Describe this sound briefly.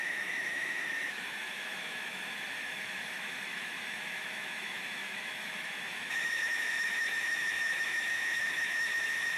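Jet engines of F-16 fighters running on the flight line: a steady high-pitched turbine whine over a rushing noise, which jumps in pitch and loudness at several abrupt cuts.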